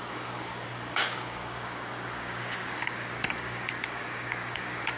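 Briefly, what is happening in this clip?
Steady low electrical hum.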